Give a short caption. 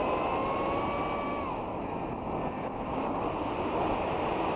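Electric flying wing's brushless motor and propeller whining over heavy wind rush, as heard from the onboard camera in flight.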